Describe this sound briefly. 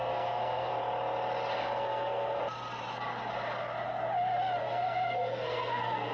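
Car-chase soundtrack: V8 engines of a late-1960s Ford Mustang fastback and Dodge Charger revving hard and climbing in pitch as they accelerate.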